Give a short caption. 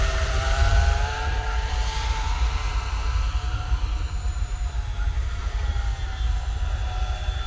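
Motor and propeller of a radio-controlled paramotor (model paraglider) running in flight, a pitched hum whose pitch rises and falls in several slow glides as the throttle changes, with a steady low rumble underneath.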